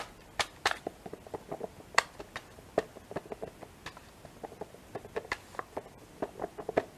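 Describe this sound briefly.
Fingertips tapping and rubbing on the sealed lid of a plastic yogurt cup.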